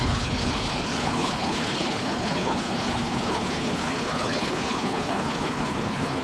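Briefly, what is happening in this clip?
A multi-deck passenger river launch passing close by: the steady drone of its engines mixed with the wash of water.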